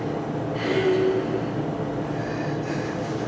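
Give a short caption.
A man crying: sniffling, gasping breaths at a few moments, over a steady low hum.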